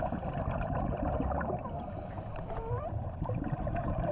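Underwater gurgling and bubbling heard through a submerged diving camera: a steady muffled wash of water noise with a low rumble, broken by short squeaky pitch glides now and then.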